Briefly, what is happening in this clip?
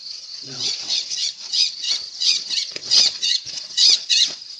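Cloth bag rustling as it is handled, over a steady high insect drone.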